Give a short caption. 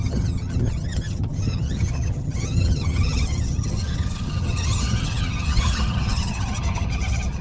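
Axial SCX24 micro RC crawler's small electric motor and gears whining, the pitch wavering up and down constantly as it crawls.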